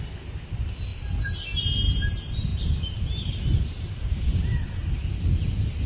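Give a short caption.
Birds chirping and whistling over a steady low wind rumble.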